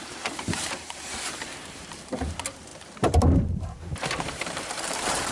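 Foam packing peanuts rustling and squeaking as hands dig through a box of them, with a short low sound about three seconds in.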